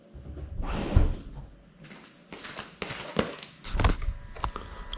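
Handling noise on a crashed FPV drone's onboard GoPro as it is touched and picked up: rubbing building to a loud thump about a second in, then a string of sharp knocks and taps.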